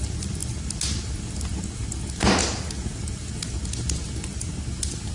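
Wood fire burning in a fireplace: a steady low rumble with scattered light crackles and one loud sharp pop about halfway through.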